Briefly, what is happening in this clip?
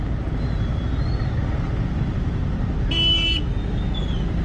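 Traffic-jam noise: a steady rumble of vehicle engines.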